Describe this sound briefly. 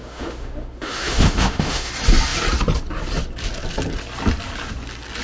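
Plastic wrapping crinkling and cardboard packaging rustling and knocking as parts are unpacked by hand, in irregular bursts with short pauses between them.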